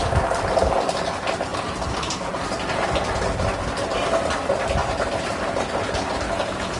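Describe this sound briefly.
A whiteboard being wiped clean with an eraser and written on with a marker: soft rubbing and scuffing.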